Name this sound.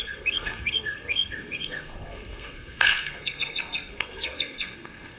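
baseball bat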